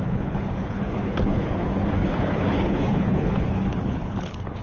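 Steady car noise with a low hum, and a single sharp bang about one and a half seconds in: a car door shutting.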